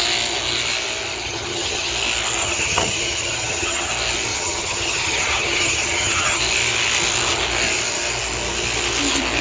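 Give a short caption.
Electric sheep-shearing handpiece running steadily as it cuts through the fleece.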